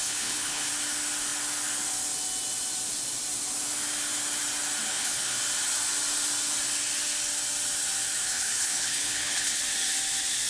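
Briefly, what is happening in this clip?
Thermwood 5-axis CNC router running: its spindle turns a small 1/8-inch cutter routing holes in a polyethylene part. The sound is a steady hiss with a few constant hum tones under it.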